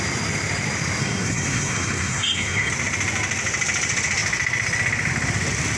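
Street traffic noise: a motor vehicle engine running close by, with voices in the background and a short click about two seconds in.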